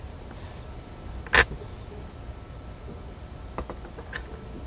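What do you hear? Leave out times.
Pencil and eraser set down on a wooden desk.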